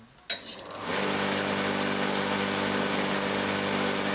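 Electric lawn mower switched on: a click about half a second in, the motor spinning up over the next half second, then running with a steady hum.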